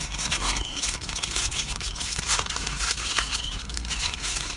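Plastic toy wrapper being crinkled and peeled open by hand, a continuous run of small sharp crackles and rustles.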